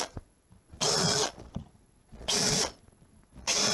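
Cordless drill run in short bursts, boring small holes into a white-coated panel: four brief runs of the motor about one and a half seconds apart, with quiet between.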